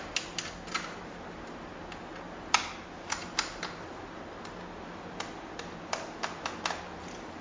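Irregular sharp clicks, about fifteen in all, some in quick runs of two to four, as a Phillips screwdriver works the screws of a laptop's plastic bottom cover.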